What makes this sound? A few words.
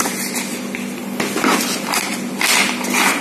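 paper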